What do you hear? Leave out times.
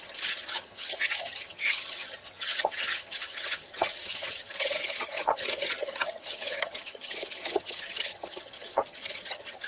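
Gloved hands rubbing and patting dry spice powder into the skin of a raw whole chicken.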